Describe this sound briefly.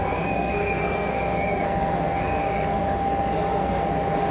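Fairground spinning ride running, its machinery giving a steady mechanical hum.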